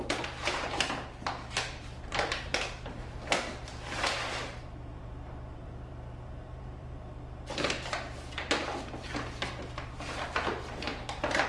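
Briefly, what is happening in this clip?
Flour being scooped from a paper flour bag with a measuring cup and tipped into a mixing bowl.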